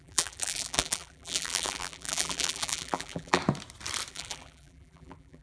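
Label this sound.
plastic wrap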